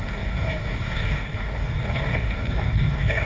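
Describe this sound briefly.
Muffled underwater pool noise from a submerged camera.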